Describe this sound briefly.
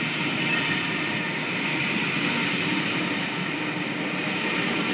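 Class 67 diesel locomotive passing through a station at speed at the head of a passenger train.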